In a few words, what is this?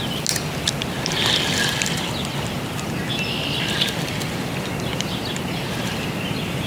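ambience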